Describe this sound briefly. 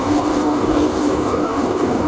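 A 1950s–60s Gerber rear-spud commercial toilet flushing on its flushometer valve.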